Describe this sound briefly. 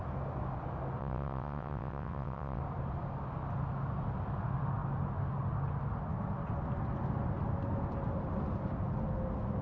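Steady, even noise of highway traffic on the Sunshine Skyway Bridge.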